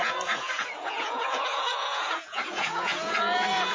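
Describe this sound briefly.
A flock of chickens clucking and calling, many short calls overlapping continuously.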